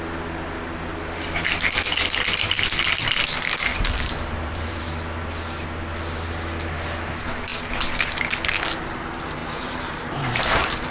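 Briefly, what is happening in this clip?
SprayMax 2K aerosol paint can spraying in bursts of hiss as the fairings are coated.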